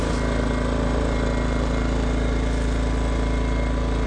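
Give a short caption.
Westinghouse iGen2500 inverter generator's small four-stroke engine running steadily.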